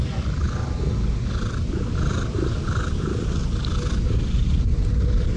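Tabby cat purring steadily close to the microphone as its head is stroked.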